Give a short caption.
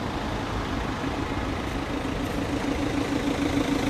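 BMW M5's V10 engine idling steadily through an Eisenmann aftermarket exhaust.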